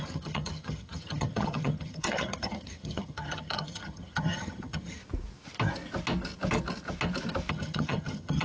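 A spanner turning the threaded rod of a coil spring compressor on an SUV's rear coil spring: a run of small, irregular metal clicks, with one louder clack a little over one and a half seconds in. The compressor is being taken up a little at a time to squeeze the spring evenly.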